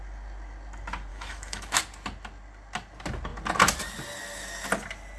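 Clicks and plastic clunks of a VCR-format videocassette being set into the pop-up loading tray of a 1973 Grundig BK 2500 video recorder, then the tray being pressed down and latching shut, with a final click about four and a half seconds in. A steady low hum runs underneath.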